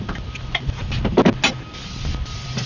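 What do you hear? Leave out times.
A few sharp knocks and clatters of tools and parts being handled in an empty van's metal cargo area.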